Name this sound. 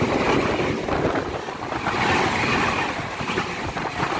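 passing train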